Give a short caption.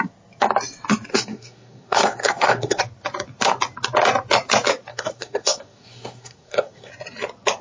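Small rubber novelty erasers clicking and rattling against a clear plastic latch box as they are handled and packed back in, in irregular clusters of clatter with a brief lull early on.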